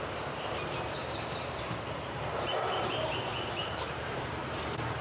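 Low steady background hiss with a short animal call about three seconds in, one of them carrying a held high note.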